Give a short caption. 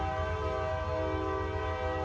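Diesel freight locomotive's air horn blowing at a street grade crossing: a short blast.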